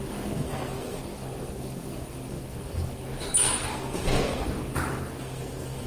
neoscenes: Flinders Street Station loo
Melbourne VIC, Australia